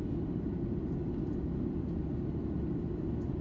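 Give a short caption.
Steady cabin noise inside a Boeing 737 MAX 8 airliner during descent: a loud, even low rumble of airflow and the CFM LEAP-1B engines, unchanging throughout.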